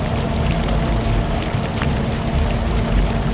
瑠公圳公園, Da'an District, Taipei City - Small fountains
Small fountains, in the Park, Traffic noise
Zoom H2n MS+XY